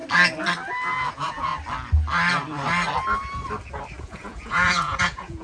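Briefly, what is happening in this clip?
Several geese honking over and over, their calls overlapping.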